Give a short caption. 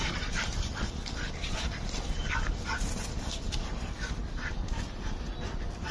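A German Shepherd and an Indian local dog at play, with brief whimpers and short, scattered vocal sounds throughout.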